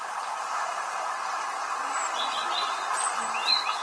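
Small birds chirping, a series of short, high, arched chirps starting about one and a half seconds in, over a steady background hiss.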